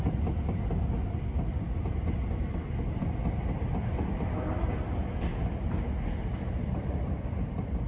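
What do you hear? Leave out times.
Osaka Metro 22 series subway train running through a tunnel, heard from behind the cab: a loud, steady rumble of wheels on rail.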